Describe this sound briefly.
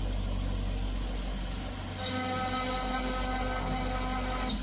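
Spindle of a home-built PrintNC CNC running with the hiss of its air-blast coolant.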